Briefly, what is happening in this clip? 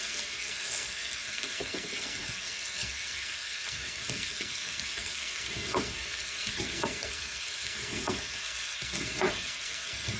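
Ground beef sizzling in a skillet with a steady hiss.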